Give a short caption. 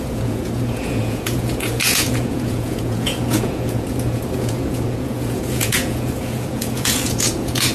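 Broccoli being broken into florets by hand over a steel bowl: scattered sharp snaps and clicks, irregularly spaced, over a faint steady hum.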